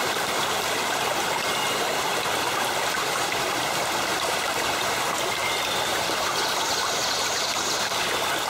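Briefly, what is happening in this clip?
Steady rush of running water like a stream.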